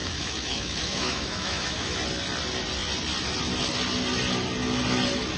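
Pulsed fiber laser cleaning head ablating paint off a metal bar: a dense, rapid crackling buzz, made of many fast snaps as the coating flashes off the surface.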